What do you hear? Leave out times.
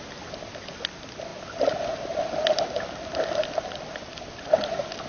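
Muffled underwater sound picked up by a camera in its waterproof housing: faint, irregular gurgling swells with scattered small clicks.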